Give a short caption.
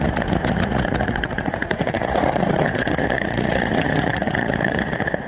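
Skateboard wheels rolling over brick paving, a steady rumble with a rapid clatter of clicks from the joints between the pavers.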